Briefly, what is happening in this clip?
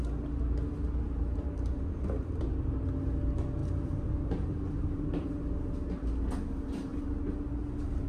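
Passenger ferry's engine rumbling steadily, heard inside the boat.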